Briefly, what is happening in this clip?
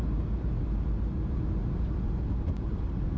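Airbus A220's Pratt & Whitney PW1500G geared turbofans at takeoff thrust, heard from inside the cabin.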